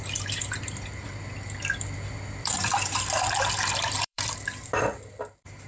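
Water poured into a steel saucepan of milk: a splashing, trickling pour for about a second and a half from just before the middle, cut off abruptly. A single knock follows about a second later.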